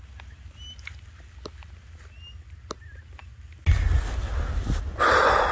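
Camera handling noise: loud rustling and scraping as the camera is picked up and rubbed against a backpack and padded jacket, starting suddenly about three and a half seconds in. Before that, low outdoor quiet with a few faint high chirps and small ticks.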